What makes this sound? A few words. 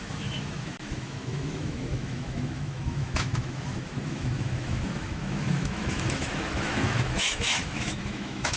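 hand tools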